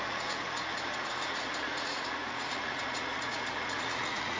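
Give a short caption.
Wirtgen W 2000 cold milling machine's diesel engine running.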